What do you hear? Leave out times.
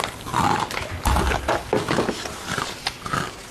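Close-miked eating sounds: chewing and lip smacking, broken by irregular sharp clicks.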